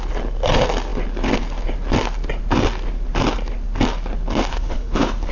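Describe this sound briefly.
Close-miked crunching and chewing of oranda, a Korean snack of puffed grains stuck together with a hard syrup glaze, as mouthfuls are bitten and chewed. Dense crisp crackling runs throughout.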